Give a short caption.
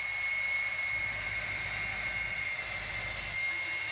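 Jet-powered semi truck's jet engine running steadily: a loud, high turbine whine that wavers slightly in pitch over a constant roar.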